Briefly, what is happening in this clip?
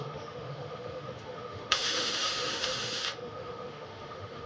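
Stick arc welding: the electrode's arc crackles and hisses in two short runs.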